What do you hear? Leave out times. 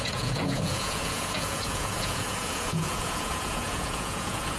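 Engine of a sweeper machine running while its rotary broom sweeps.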